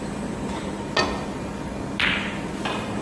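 Snooker balls being struck during a shot: two sharp clicks about a second apart, the second louder with a brief ring, over a hushed arena.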